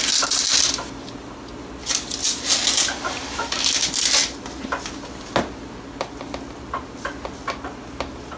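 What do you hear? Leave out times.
Sugar being measured out with a plastic measuring cup.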